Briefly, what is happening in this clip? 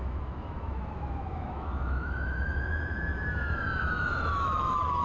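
A siren wailing.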